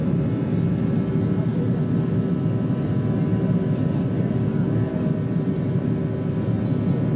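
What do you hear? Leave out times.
Cabin noise of a Boeing 737-700 in its climb after takeoff, heard from a seat over the wing: the CFM56-7B turbofans running steadily at climb thrust, a deep even rumble with a few steady hum tones over it.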